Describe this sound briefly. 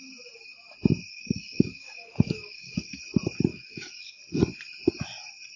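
A wooden paddle knocking against a metal pot as stiff ugali is stirred and pressed, in irregular clusters of short thuds, over a steady chorus of crickets.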